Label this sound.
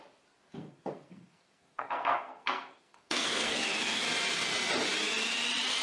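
drill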